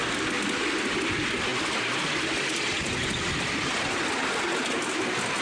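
Ride-on miniature railway train, hauled by a miniature BR Class 37 locomotive, running along the track with a steady rumbling and rattling running noise.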